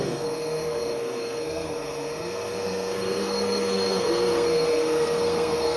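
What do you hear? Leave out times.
Upright vacuum cleaner running on carpet: a steady motor whine over rushing air, with a lower hum that slowly wavers in pitch as the machine is pushed back and forth.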